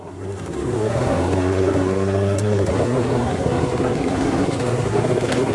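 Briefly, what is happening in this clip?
Hummer H1's engine running, its pitch shifting up and down a little as the vehicle drives.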